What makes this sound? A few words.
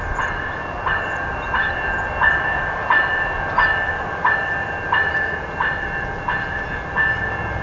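train bell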